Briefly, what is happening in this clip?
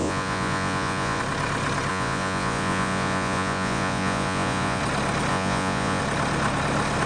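Vintage Fiat crawler bulldozer's diesel engine running steadily.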